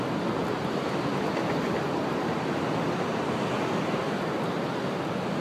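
Ocean surf: a steady, even rushing noise.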